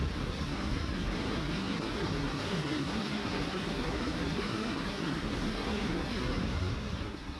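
Water pouring over a river weir, a steady rushing roar of white water, fading out near the end.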